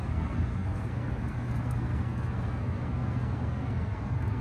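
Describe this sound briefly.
Steady road-traffic noise, with the low, steady hum of a vehicle engine underneath.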